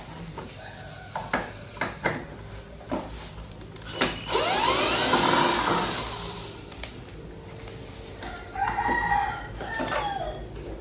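A rooster crows once about four seconds in, its pitch rising and then falling, and a chicken clucks briefly near the end. Scattered light clicks sound in between.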